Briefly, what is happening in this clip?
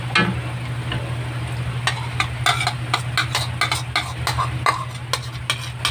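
Metal spoon stirring and clinking against a wok and a bowl as a curry sauce is poured over chicken and potatoes.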